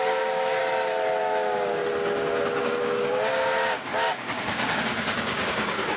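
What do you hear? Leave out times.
Steam locomotive whistle.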